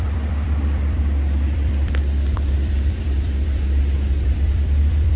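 Steady low rumble, with a couple of faint short high chirps or ticks around the middle.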